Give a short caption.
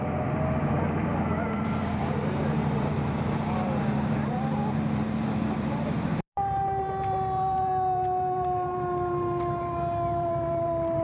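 A John Deere farm tractor's engine running steadily as it drives past, with crowd voices over it. After a cut, a fire truck's siren sounds one long tone that slowly falls in pitch.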